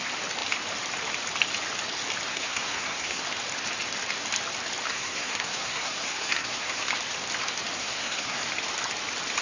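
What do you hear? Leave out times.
Steady rain falling on trees and garden foliage, an even hiss scattered with the ticks of individual drops.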